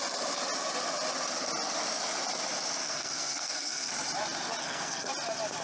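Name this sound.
car engine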